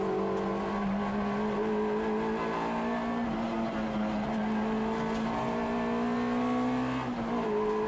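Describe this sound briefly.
Peugeot 106 rally car's four-cylinder engine heard from inside the cabin at full stage pace: the revs climb through each gear and drop sharply at every shift, with quick dips and blips as it brakes and downshifts into bends, over and over.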